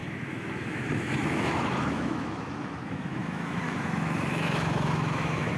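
Road traffic passing close by: two vehicles rush past, one peaking about one and a half seconds in and another about four and a half seconds in, the second with a low engine hum under it.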